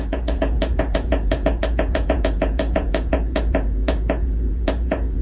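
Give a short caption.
A quick run of short clicks from the control panel of a T-fal electric pressure cooker as its time button is pressed repeatedly to set the pressure-cook time to 10 minutes.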